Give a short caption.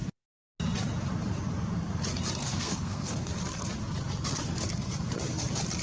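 Steady outdoor background noise.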